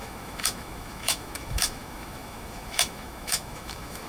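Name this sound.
camcorder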